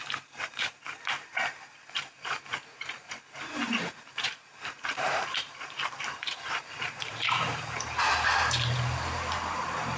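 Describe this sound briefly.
Close-miked chewing and biting of sticky rice and grilled pork, with many small wet mouth clicks.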